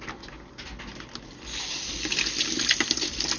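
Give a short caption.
Water from a garden hose spraying through a washing machine's water inlet screen and splashing into a bucket, rinsing out the dirt that clogged the screen and slowed the fill.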